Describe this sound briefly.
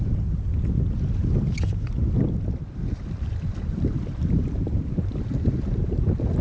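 Strong wind buffeting the microphone with a steady low rumble, over choppy lake water splashing around a canoe.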